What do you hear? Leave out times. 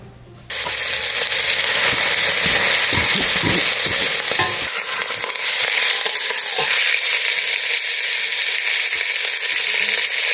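Chuck roast searing in hot olive oil in a stainless steel stockpot.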